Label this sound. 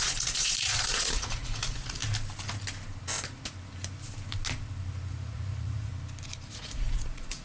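card pack wrapper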